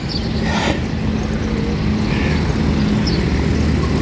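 Street traffic: a vehicle engine running with a steady low hum that grows gradually louder, over a general road noise.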